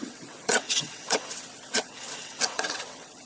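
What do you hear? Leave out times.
Glossy slime mixed with gold powder and gold leaf being folded and squeezed by hand, giving scattered sharp sticky clicks and pops.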